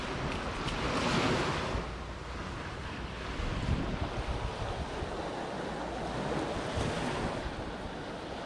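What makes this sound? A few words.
waves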